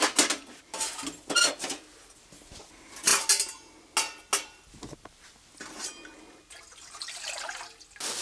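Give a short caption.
Camping cookware clattering and clinking: a pot, its lid and utensils knocked and set down over and over while nurungji (scorched-rice porridge) is made.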